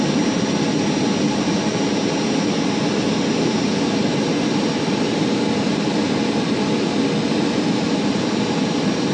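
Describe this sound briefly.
Cabin noise of a Boeing 737 airliner on descent toward landing: a steady rush of turbofan engine and airflow noise, with a few faint, unchanging whining tones over it.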